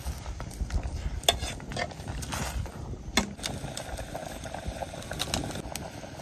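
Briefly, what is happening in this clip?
Pot of bamboo-shoot curry bubbling on the fire, with scattered clicks and knocks of a utensil against the pot as seasoning is stirred in.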